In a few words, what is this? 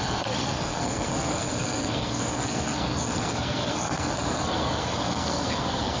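insect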